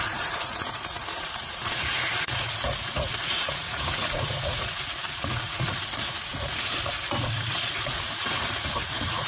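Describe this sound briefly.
Salmon pieces and skin frying in a nonstick pan, sizzling loudly and steadily, with wooden chopsticks clicking and scraping against the pan as they turn the pieces.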